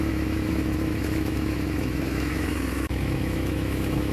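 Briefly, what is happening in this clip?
Quad ATV engine running steadily at cruising speed on a dirt trail, a continuous drone with some rattle from the ride.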